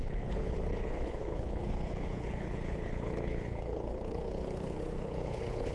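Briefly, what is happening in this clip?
A race car's engine under hard acceleration.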